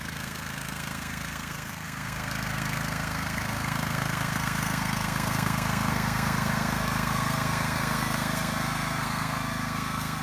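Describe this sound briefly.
Single-cylinder-style small engine of a ride-on lawn mower running steadily as the tractor drives across the lawn.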